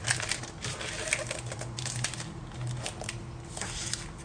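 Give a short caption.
Clear plastic packaging sleeves around packs of scrapbooking die-cut paper crinkling as they are handled, in uneven bursts.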